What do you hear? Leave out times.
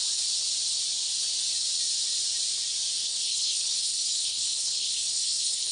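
Steady high-pitched hiss of a forest insect chorus, unbroken and even.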